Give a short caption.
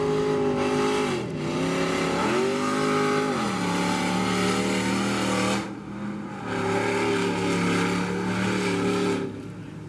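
Engines of two mud-racing trucks at full throttle off the line.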